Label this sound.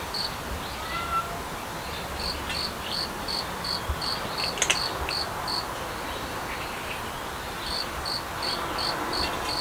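insect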